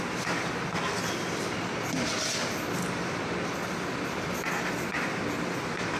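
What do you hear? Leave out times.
Metal palette knife frosting a whipped-cream cake on a turntable: about eight sharp taps and clicks at irregular intervals as the blade knocks against the turntable and cake edge, over a faint steady hiss.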